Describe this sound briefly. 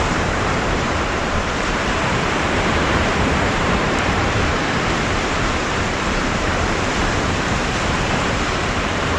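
Sea surf washing onto a sandy beach, a steady hiss with no breaks.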